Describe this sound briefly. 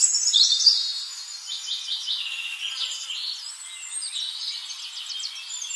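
Songbirds singing.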